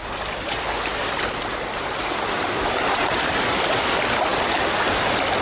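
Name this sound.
water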